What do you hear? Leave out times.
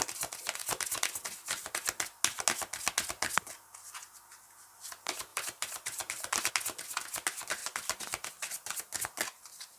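Soft hand shuffling of a deck of oracle cards: dense runs of quick card flicks and slaps, broken by a few brief pauses.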